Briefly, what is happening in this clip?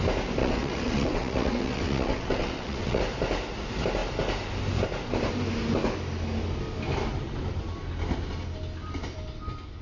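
Twilight Express Mizukaze, a JR West Kiha 87 series diesel-electric train, running past close by. A steady low drone and rumble are broken by many clicks of the wheels over the rails.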